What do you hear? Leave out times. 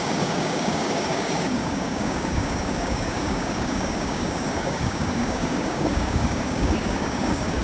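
Steady rushing of a shallow rocky creek flowing over stones.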